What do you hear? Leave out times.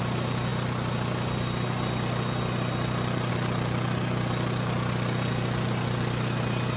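Wood-Mizer LT28 portable band sawmill running steadily, its engine-driven band blade sawing lengthwise through a log to cut one-inch siding boards.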